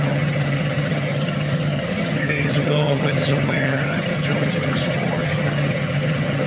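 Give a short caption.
Harley-Davidson Road Glide Special V-twin with a Bassani 2-into-1 Road Rage exhaust, idling steadily.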